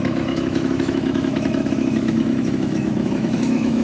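Yamaha RX100's single-cylinder two-stroke engine running at a steady idle. Its silencer has just been fitted with a mesh baffle (jaali), which has toned the exhaust note down.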